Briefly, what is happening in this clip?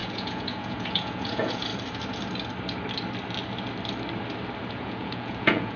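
Chicken and pork pieces sizzling and crackling in oil in a frying pan as a wooden spatula turns them.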